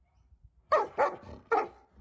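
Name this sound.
dog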